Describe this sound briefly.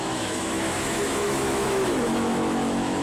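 Two pure-stock V8 muscle cars launching and accelerating at full throttle down a drag strip, one a 1968 Dodge Super Bee with a 426 Hemi and an automatic transmission.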